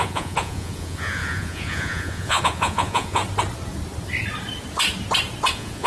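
Fox squirrel giving its barking alarm chatter: three runs of sharp, clipped chucks, several a second, with a softer drawn-out rasp twice between the runs.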